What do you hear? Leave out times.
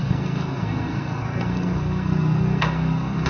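A steady low mechanical hum.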